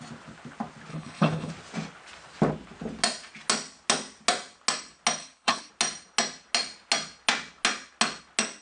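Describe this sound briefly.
Hammer driving a black suspension bushing into the eye of a steel lower control arm on a wooden bench.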